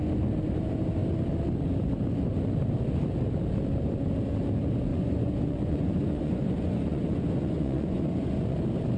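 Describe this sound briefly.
Sport motorcycle engine running hard at fairly steady revs, its note drifting gently up and down through the corners, under a loud rush of wind on the onboard microphone.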